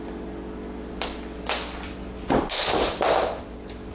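Handling and movement noise as a handheld microphone is snatched away and tossed aside: a few short rustling swishes, the loudest about two and a half to three and a half seconds in, over a steady low hum.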